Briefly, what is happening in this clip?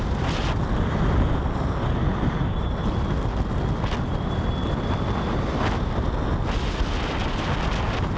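Motorcycle ride with heavy wind buffeting on the microphone.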